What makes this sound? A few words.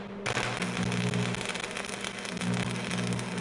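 static noise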